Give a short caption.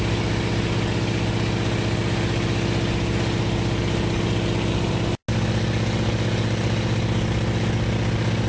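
Floatplane's piston engine and propeller running steadily in flight, a constant drone heard inside the cabin.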